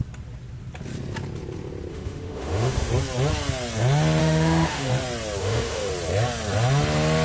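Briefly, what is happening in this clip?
Petrol chainsaw revving up and down over and over as it cuts through the branches of a fallen tree.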